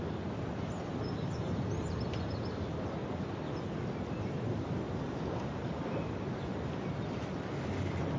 Quiet ambiance in a small harbor.
Faraway ocean beside stone walls, bubbles, birds, rare voices, little boat mats under the wind. Very few activity.
Port Tudy, Groix, Brittany, France, 2021
recorded with Schoeps MS
Recorded on Sounddevice 633